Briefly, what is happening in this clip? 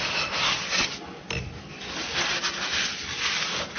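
A rag rubbing and scraping around the inside of a bare cylinder bore in a Hercules engine block as it is wiped out, a steady, uneven rubbing with repeated strokes.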